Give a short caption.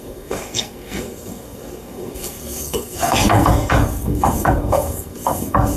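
Wooden spatula stirring and tossing rice vermicelli in a large stainless steel pot, with irregular knocks and scrapes against the metal.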